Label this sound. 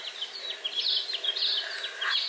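bird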